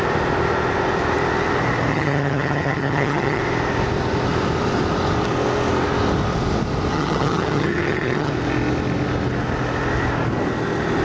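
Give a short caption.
Motorcycle engine running on the move through a loud aftermarket can-style ('de lata') exhaust, with wind rush over it. The engine note holds steady.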